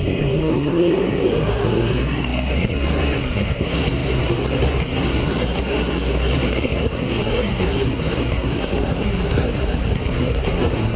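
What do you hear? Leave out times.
BMW touring motorcycle engine running at road speed under heavy wind rush, picked up by a camera mounted on its fairing.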